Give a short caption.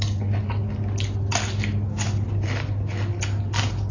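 A person chewing and biting raw shrimp dipped in seafood sauce, with fresh herb leaves, close to the microphone: wet crunches and sharp mouth clicks come in quick, irregular runs over a steady low hum.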